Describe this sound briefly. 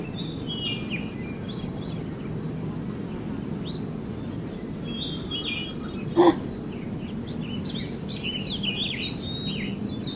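Small birds chirping over a steady outdoor background.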